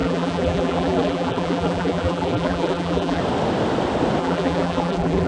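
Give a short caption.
Kern River water rushing steadily.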